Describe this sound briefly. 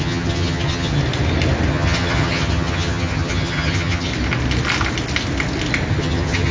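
Steady rain falling, a dense patter of drops and dripping water. A few short bird chirps sound now and then over the rain.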